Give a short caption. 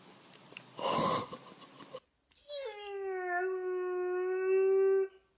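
Bernese mountain dog howling.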